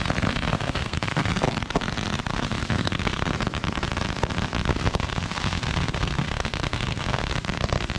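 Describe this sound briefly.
Fireworks going off nonstop: a dense, unbroken crackle of many small bangs and pops.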